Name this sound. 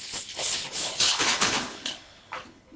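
chains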